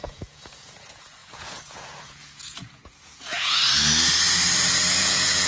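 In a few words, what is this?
saw motor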